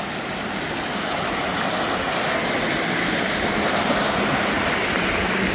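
Steady rushing of river water, growing a little louder over the first few seconds.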